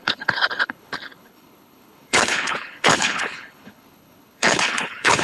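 Ruger 10/22 .22 LR rifle firing four shots in two pairs, each a sharp crack with a short echo trailing off. A few light clicks and knocks come in the first second.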